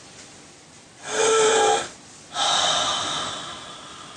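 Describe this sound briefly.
A woman's wordless excited vocal reactions.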